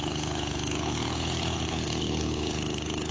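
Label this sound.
chainsaw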